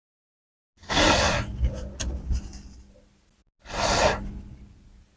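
Two short hissing bursts about three seconds apart, with faint clicks and rubbing as the first dies away: a freshly reworked MacBook logic board being cleaned.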